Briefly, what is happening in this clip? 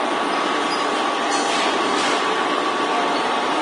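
Horizontal milling machine running steadily, a continuous mechanical hum and whine with a faint steady tone, while cutting the teeth of a steel gear rack.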